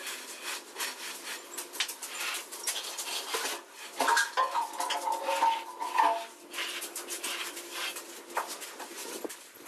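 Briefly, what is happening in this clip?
Steel trowel scraping and tapping on wet cement mortar while a floor screed is spread and levelled, giving a steady run of irregular metallic clinks and scrapes.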